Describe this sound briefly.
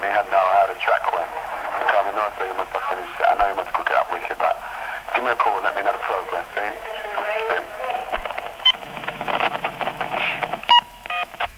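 Speech heard over a telephone line, thin and narrow-sounding like a recorded answering-machine message.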